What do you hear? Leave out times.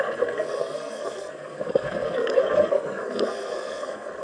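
Scuba diver breathing through a regulator underwater.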